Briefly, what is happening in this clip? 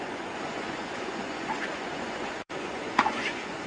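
Metal spatula scraping and knocking against a large wok and a steel bowl as cooked fish is scooped out: a handful of short sharp clicks and scrapes over a steady hiss.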